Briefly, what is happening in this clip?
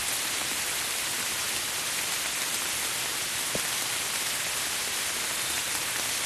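Steady rain falling and splashing on wet ground: an even hiss with a few sharper single drop hits scattered through.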